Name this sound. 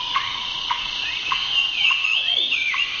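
insects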